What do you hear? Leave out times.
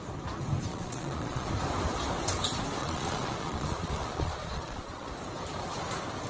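Steady heavy rain falling during a thunderstorm.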